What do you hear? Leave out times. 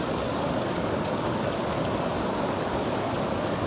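Heavy rain mixed with small hailstones pelting wet marble paving: a loud, dense, steady patter.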